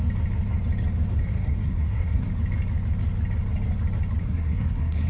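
Pickup truck engine idling steadily while it serves as the jump-start source for a hard-starting Toyota Hiace.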